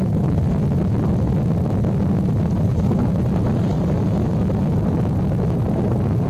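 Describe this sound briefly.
Steady low rumble of wind buffeting the microphone.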